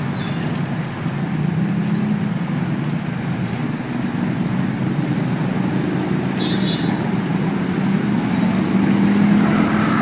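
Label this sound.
crossing alarm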